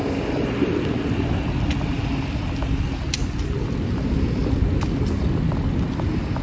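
Low road rumble and wind buffeting on a handlebar-mounted phone while a folding bike rolls along asphalt, with a few sharp ticks and rattles from the bike about 1.5, 3.2 and 4.5 seconds in.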